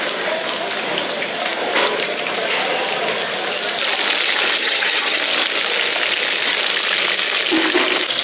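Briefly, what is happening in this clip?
Pabda fish sizzling as they fry in hot mustard oil in a kadai.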